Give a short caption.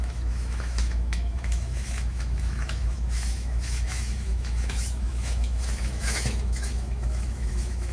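Newspaper strips rustling and scraping on a concrete floor as they are folded and pressed flat by hand.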